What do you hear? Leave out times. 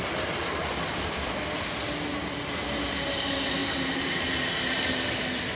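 BREL Class 455 electric multiple unit running past along the platform with a steady rumble of wheels on rails.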